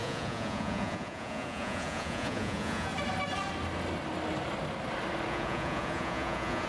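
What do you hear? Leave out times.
Heavy lorries' diesel engines running as they drive out past at close range.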